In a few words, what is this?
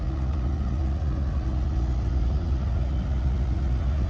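car engine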